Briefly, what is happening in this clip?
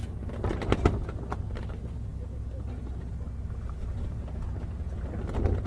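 A sailing ship under way: a steady low drone.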